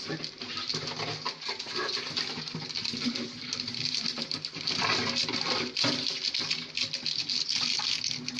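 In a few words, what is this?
stirring pot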